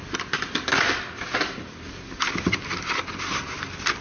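Plastic blister packs and cardboard backing cards of carded die-cast cars rustling and clicking as they are handled and pulled from a cardboard shipping case. The clicks come irregularly, the sharpest about a second in.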